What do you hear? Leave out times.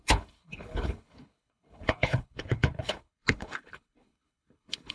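Metal fork-shaped clip tool scraping and clicking against a plastic push clip and the fender bracket as it pries the clip loose.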